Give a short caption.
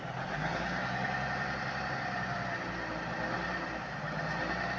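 Heavy truck engine running under load in deep mud, its note rising and falling.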